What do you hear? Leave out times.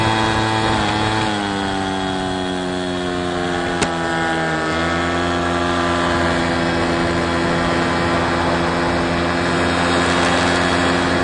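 Small two-stroke engine of a VéloSolex moped running steadily at speed.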